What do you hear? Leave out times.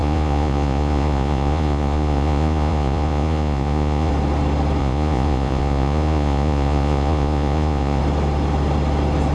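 Cessna 172's single piston engine and propeller running at a steady speed: a constant drone of several low tones that holds its pitch throughout.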